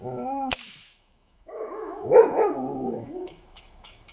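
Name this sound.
air rifle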